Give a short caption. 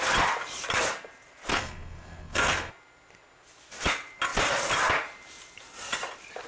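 Irregular scraping and knocking as a chimney inspection camera is fed down a metal wood-stove flue, its head and cable rubbing and bumping against the sooted pipe walls. The scrapes come in uneven bursts.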